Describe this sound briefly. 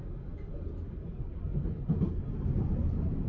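Bakerloo line 1972 Stock tube train running between stations.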